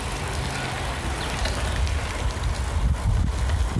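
Steady rushing noise of riding a bicycle along a tarmac path: wind across the microphone with tyre noise. Low buffeting from the wind grows stronger in the last second or so.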